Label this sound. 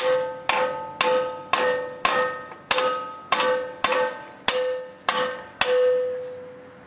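hammer on steel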